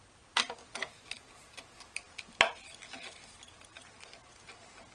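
Flat-blade screwdriver clicking and scraping in the slot of the oil screw on an Alpha One Gen 2 sterndrive as the screw is worked loose. There are a series of sharp metallic clicks, the loudest about two and a half seconds in, then fewer and fainter ones.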